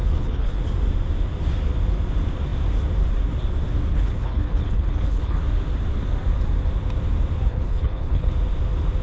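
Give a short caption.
Steady low rumble and hum aboard a ferry under way, with a few faint constant machine tones over it and no distinct events.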